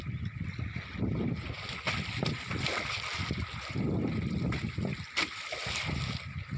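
Wind buffeting the microphone in gusts over open sea, with water sloshing against a small boat and a few sharp clicks.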